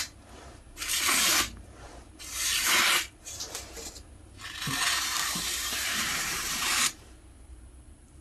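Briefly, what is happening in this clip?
Freshly sharpened single-bevel sashimi knife slicing through printed paper as a sharpness test.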